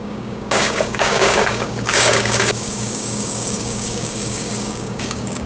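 Dry rattling rustle of seasoning being shaken from a small container over a bowl of popcorn, in two bursts: one of about a second, then a shorter one. A low appliance hum runs underneath.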